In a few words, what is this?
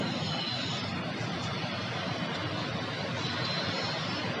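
city traffic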